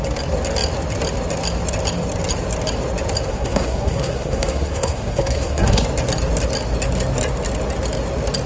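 Wire whisk ticking quickly and irregularly against a metal bowl as egg whites and sugar are whisked over a bain-marie (water bath) to dissolve the sugar. A low steady hum runs beneath.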